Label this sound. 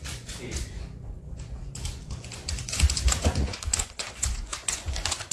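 dog claws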